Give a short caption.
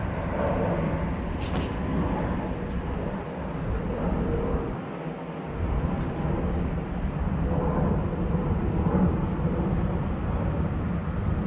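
Steady road traffic on a busy multi-lane city avenue, cars and engines passing.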